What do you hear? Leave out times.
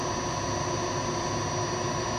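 Vertical milling machine spindle motor starting up.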